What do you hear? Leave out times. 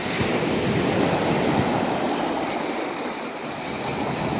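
Small waves breaking and washing up a sandy, pebbly beach.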